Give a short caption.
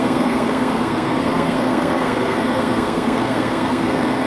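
TIG welding arc brazing a crack in a cast iron part with silicon bronze filler rod: a steady buzzing hiss with a constant low hum, as the arc heats the cast iron so the bronze rod will flow in.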